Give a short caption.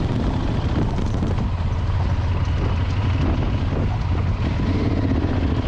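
Motorcycle engine running steadily while riding: a steady low hum under an even haze of wind and road noise.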